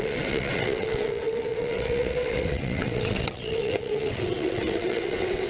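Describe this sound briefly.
Electric go-kart motor whining, its pitch climbing with speed and dropping sharply several times as the kart slows for corners, over steady wind and tyre rush on an onboard microphone.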